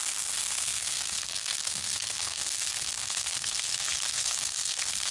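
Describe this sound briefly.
An octopus tentacle sizzling steadily in oil on a hot black stone slab set over a wood fire.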